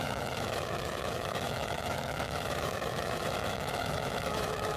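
Transport helicopter taking off overloaded with cargo: a steady din of turbine engines and rotor with a slowly wavering whoosh.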